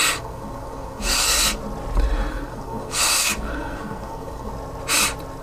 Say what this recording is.
Sound effects > Human sounds and actions
HMNSniff-Blue Snowball Microphone, MCU Sniffs Nicholas Judy TDC
Blue-brand, Blue-Snowball, human, nose, sniff